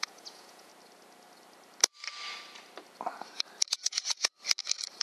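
Umarex Notos PCP air rifle firing one shot, a sharp crack about two seconds in, followed by a short hiss. A rapid run of sharp clicks and knocks follows near the end.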